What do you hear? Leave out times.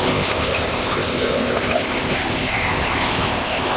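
Steady rushing background noise, with a faint high steady tone running through it.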